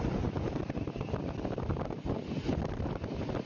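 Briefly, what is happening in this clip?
Rhaetian Railway Bernina line train running along the track, heard from on board.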